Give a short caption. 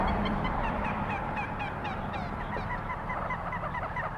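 Common gallinules calling in rapid runs of short clucking, cackling notes, repeated again and again, during an aggressive encounter on the water. A steady low rumble sits underneath.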